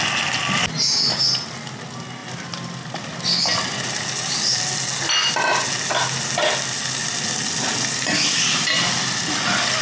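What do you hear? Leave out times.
Onions and raw chicken pieces sizzling in hot oil in a metal kadai, with a steel spoon scraping and clinking against the pan as they are stirred.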